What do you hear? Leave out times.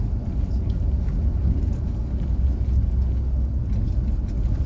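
Passenger bus heard from inside the cabin.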